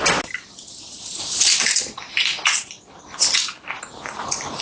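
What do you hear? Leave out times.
Close-miked eating of prawn dumplings in chilli oil: soft, wet bites, chewing and lip smacks, with many short sticky clicks.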